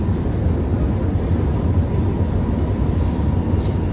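Alstom Movia R151 metro train running, heard inside the passenger car: a steady low rumble of the wheels on the track with a faint steady high tone over it and a few light high ticks.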